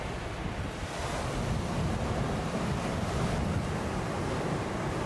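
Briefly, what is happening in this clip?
Surf breaking and washing up on a sandy beach: a steady, swelling rush of wave noise, with wind buffeting the microphone.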